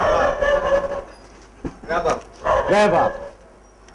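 A man's voice in three short bursts with pauses between them: speech only.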